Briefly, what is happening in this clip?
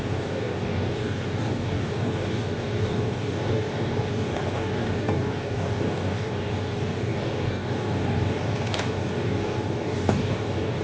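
A steady machine hum, with a few scattered sharp clicks and snips from scissors cutting packing tape and cardboard boxes being handled.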